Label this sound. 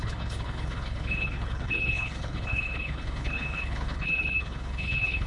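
reversing alarm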